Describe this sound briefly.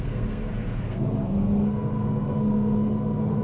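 Tractor engine running steadily while pulling a field sprayer, heard as a series of short edited clips.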